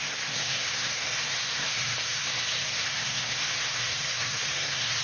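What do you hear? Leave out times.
Battered chicken tenders deep-frying in hot oil in a stainless steel skillet: a steady, even sizzle.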